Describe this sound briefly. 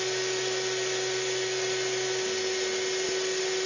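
CNC milling machine's spindle driving an end mill through a wooden banjo neck blank on a roughing pass: a loud, steady high whine over the hiss of the cutter chewing wood.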